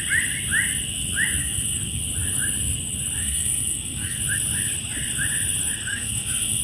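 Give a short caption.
Outdoor ambience by a creek: birds chirping in quick runs of short repeated chirps over a steady, faint, high-pitched insect drone.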